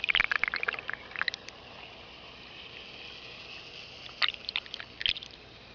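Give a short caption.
Underwater sound picked up by a camera in seawater.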